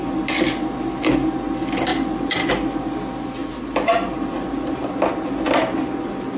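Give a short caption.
Metal spatula scraping and spreading ice cream across a frozen steel plate, in irregular strokes with a few sharp taps, over a steady low hum.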